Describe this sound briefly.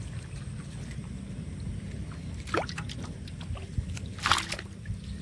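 Climbing perch dropped into shallow water in a metal bucket, splashing and flopping among the other fish.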